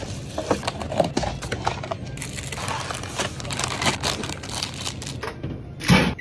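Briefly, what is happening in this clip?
Instant ramen cup's paper lid being pried open with a wooden chopstick and the packaging handled, crinkling and scraping with many small clicks.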